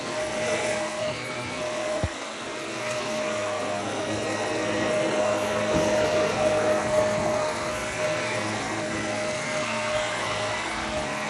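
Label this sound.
vacuum cleaner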